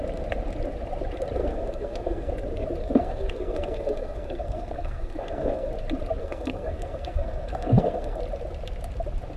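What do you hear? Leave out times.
Muffled underwater sloshing and gurgling of seawater, picked up by a camera held underwater while snorkelling.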